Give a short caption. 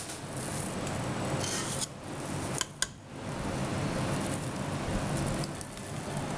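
A metal scoop scraping and clinking against a stainless steel bowl as thick waffle dough is stirred and scooped, over a steady rushing hiss with a low hum.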